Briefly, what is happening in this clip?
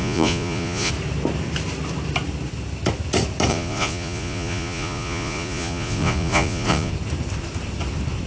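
Hammer tapping a chisel or punch against the hard resin casing of a motorcycle DC ignition coil held in a steel vise, chipping it open: sharp irregular taps, some in quick runs of three or four, over a steady low background noise.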